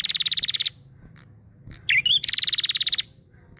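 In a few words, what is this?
canary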